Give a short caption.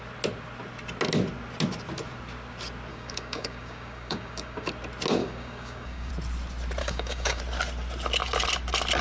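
Scattered small clicks and taps of wire and screwdriver work on DIN-rail terminal blocks.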